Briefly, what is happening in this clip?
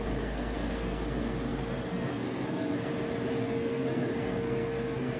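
Cummins B6.7 inline-six turbo diesel engine running steadily on a test stand, a used engine being test run.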